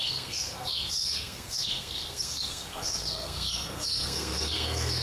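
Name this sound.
bird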